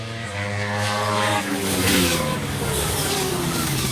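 Racing motorcycles at full throttle coming down the straight and passing, growing louder to a peak about two seconds in, then their engine notes dropping in pitch as they go by, with more engines following.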